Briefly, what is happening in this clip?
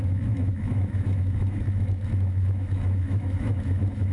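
Steady low wind rumble buffeting a bicycle-mounted camera's microphone while riding in a racing pack at about 20 mph, with a few short clicks.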